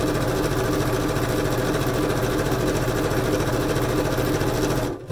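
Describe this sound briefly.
Janome domestic sewing machine running steadily, basting through a fabric panel and batting.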